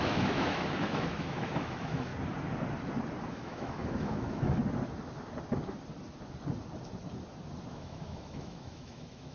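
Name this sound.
rumble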